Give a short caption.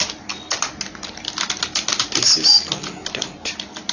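Typing on a computer keyboard.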